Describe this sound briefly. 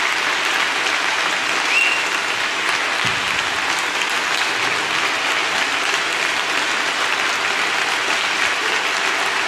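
Concert audience applauding steadily and without a break.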